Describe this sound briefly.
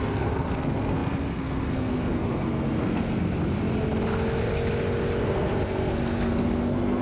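Aprilia Tuono 1000R's V-twin engine under way.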